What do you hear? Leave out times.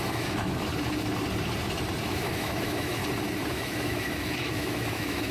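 Steady running noise of a limited express electric train (JR West Thunderbird) heard from inside the passenger car, with a few faint clicks now and then.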